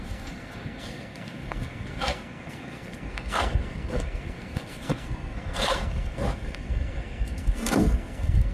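A steel shovel scraping and scooping into a pile of sand and cement mix on hard ground: about five sharp scrapes a second or two apart, the loudest near the end.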